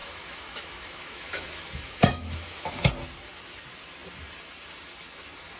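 Nopales, onion and chiles frying in lard in a pan, a steady sizzle as a wooden spoon stirs them. Two sharp knocks come about two and three seconds in.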